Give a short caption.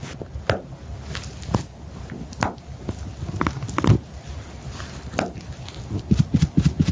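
Cosmetic compact cases handled close to a microphone.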